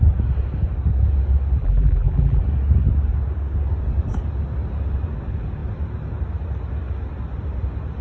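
Wind buffeting the microphone: a steady low rumble that eases off in the second half, with a single faint click about halfway through.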